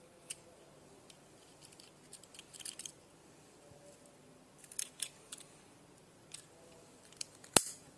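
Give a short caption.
Irregular light clicks and snips from small hand tools working on a diecast toy car, some in quick clusters, over a faint steady hum.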